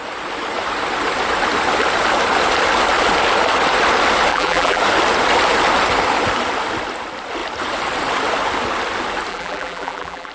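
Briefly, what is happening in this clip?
Running, splashing water, a steady rushing noise that swells and fades.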